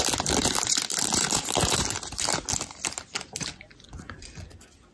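Foil trading-card pack wrapper crinkling and tearing as it is ripped open by hand. The crackle thins out after about three seconds and dies away to quiet.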